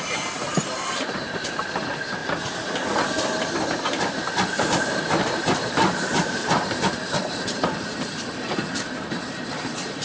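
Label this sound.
steam locomotive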